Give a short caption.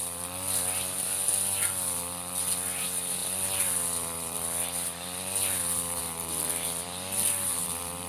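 Backpack brush cutter's small engine running hard.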